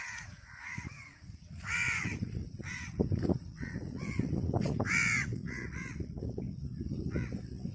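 Crows cawing repeatedly, about a dozen short, harsh caws spaced roughly half a second to a second apart, over a steady low rumble. The calls come around a crow chick grounded in a field.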